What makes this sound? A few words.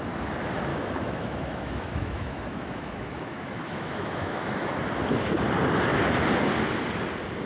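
ocean waves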